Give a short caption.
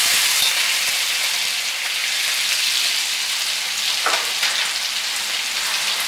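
Minced garlic sizzling in hot olive oil in a wok, a steady high hiss.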